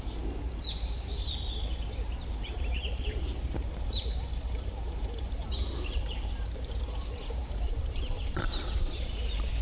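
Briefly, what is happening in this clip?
Insects trilling in one steady, unbroken high drone, with a few short higher chirps scattered over it and a low rumble underneath.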